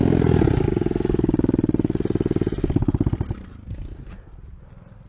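Big-bore Kawasaki KLX110 (KLX143) pit bike's single-cylinder four-stroke engine running with a fast, even pulsing, its exhaust just snapped in half. About three and a half seconds in the engine sound drops away, leaving only a few faint ticks.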